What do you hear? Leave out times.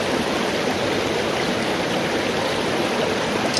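Shallow stream flowing steadily over rocks with a continuous rippling rush of water.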